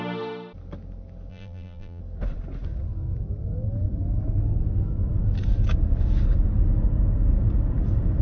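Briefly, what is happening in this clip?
Cabin noise inside a BMW 745e plug-in hybrid accelerating up to about 100 km/h: a steady low rumble of road and drivetrain noise.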